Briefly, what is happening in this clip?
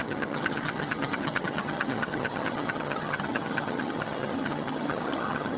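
Miniature steam locomotive running along the track, heard from the driver's seat: a steady hiss of steam with a fast mechanical beat, slowly getting quieter.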